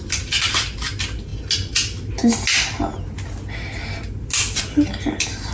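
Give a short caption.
Snap Circuits parts being snapped onto each other and onto the clear plastic base grid: irregular clicks and clacks of the snap connectors and plastic pieces.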